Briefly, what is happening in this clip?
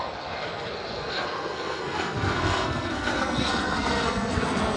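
Twin-engine business jet climbing out after takeoff.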